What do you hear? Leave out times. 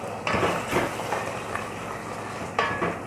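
Wooden spoon stirring chicken livers and onions in a stainless steel pot, with irregular light knocks and scrapes against the pot's side, over a faint hiss of frying.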